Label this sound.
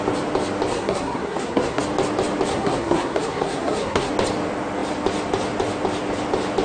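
chalk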